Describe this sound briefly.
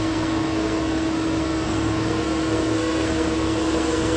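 Diatone 250 racing quadcopter flying laps.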